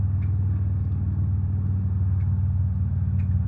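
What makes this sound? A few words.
engine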